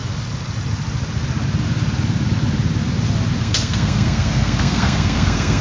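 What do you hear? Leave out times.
A steady low engine hum.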